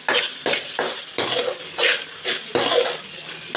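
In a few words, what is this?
stirring pan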